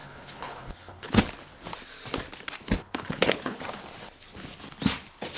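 Packing a suitcase: rustling fabric and a series of soft knocks and thumps as clothes and gear are put in, the loudest thump about a second in.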